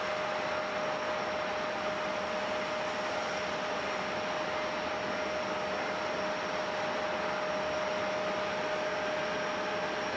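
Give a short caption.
Jet airliner engines running at a steady idle: an even rushing hiss with a constant whining tone that neither rises nor falls.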